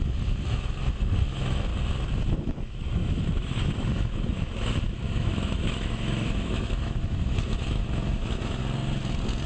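A Cub Cadet garden tractor's 18 hp engine running steadily under load as the tractor pushes gravel with its front blade.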